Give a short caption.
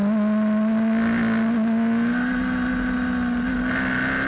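Race motorcycle engine heard from onboard at racing speed.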